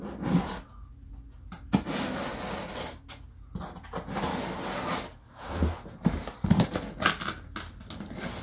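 Cardboard shipping box being worked open: scraping and rubbing of packing tape and cardboard in several short stretches, with a few sharp knocks in between.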